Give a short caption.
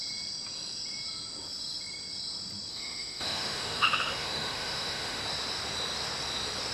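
Night rainforest chorus: steady, high-pitched insect trilling.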